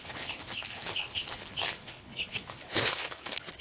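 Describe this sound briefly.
Small birds chirping now and then, over footsteps and rustling on dry straw and rubble.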